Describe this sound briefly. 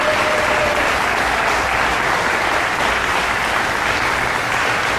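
Audience applauding.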